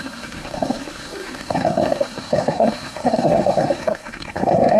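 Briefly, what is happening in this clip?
Braun Type 3104 drip coffee maker brewing: hot water spurting up through the heater tube in irregular bursts.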